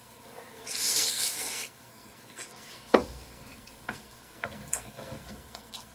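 Close-miked eating: a short airy slurp about a second in, then chewing, with one sharp click about three seconds in and a few lighter clicks after it.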